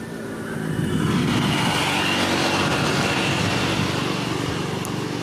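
An engine passing by: it swells from about a second in, is loudest for a couple of seconds, then slowly fades.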